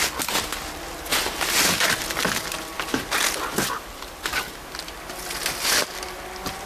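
Dry dead branches knocking and scraping against each other as poles are leaned into a shelter frame, with dry leaf litter rustling and crunching underfoot. Irregular knocks and rustles, the sharpest knock about five and a half seconds in.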